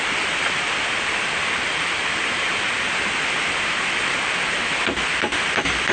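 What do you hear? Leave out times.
Quick sharp knocks on the bamboo tree-house frame, in two short bursts of about four strikes and one single strike, over a steady rushing noise.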